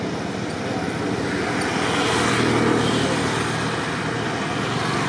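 Engine noise of a passing vehicle, swelling to a peak about two and a half seconds in and then fading.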